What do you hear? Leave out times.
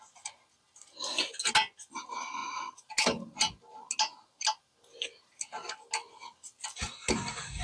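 A steel brake caliper being worked onto its mounting bracket over new pads, and its bolts started by hand. Irregular metallic clicks, clinks and short scrapes.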